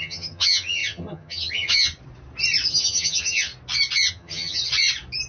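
Several caged parrots squawking and chirping, short harsh high calls coming several a second, with a brief lull about two seconds in. A faint steady low hum lies underneath.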